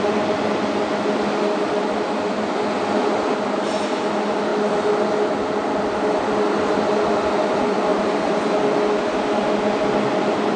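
Three-head flat labeling machine with a vacuum suction device running: a steady, even machine noise with a few held tones from its suction blower and conveyor drive.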